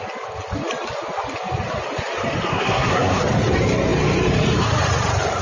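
A motor vehicle passing close by: its engine noise builds from about halfway through, peaks near the end and then begins to fade.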